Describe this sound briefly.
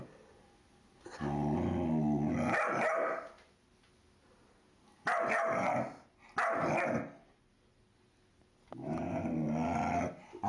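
German Shepherd puppy barking in short bursts and clusters, with quiet pauses between.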